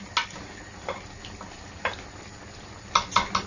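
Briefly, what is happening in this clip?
A spoon clinking and scraping against the side of a pressure cooker pot while stirring a wet mutton mixture: a handful of short, irregular knocks.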